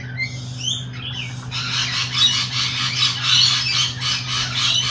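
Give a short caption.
Lorikeets calling, with scattered shrill chirps and squawks.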